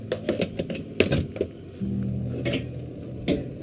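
A quick irregular run of sharp clicks and light metallic knocks at a gas stove, followed by a few single knocks as a stainless-steel kettle is handled on the burner grate. A steady low hum runs underneath.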